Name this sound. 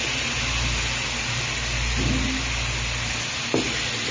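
frying food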